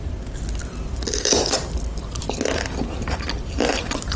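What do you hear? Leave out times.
Close-miked eating: a person bites and chews spicy sauced meat, with irregular sharp crunches and wet mouth sounds.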